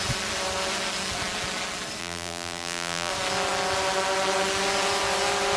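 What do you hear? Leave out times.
TBS Discovery quadcopter's motors and propellers hovering high overhead.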